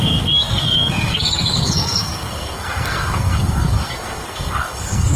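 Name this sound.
songbird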